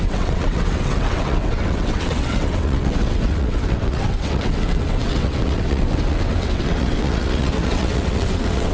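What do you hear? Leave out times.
Freight train cars rolling past at close range: a steady, loud rumble of steel wheels on the rails.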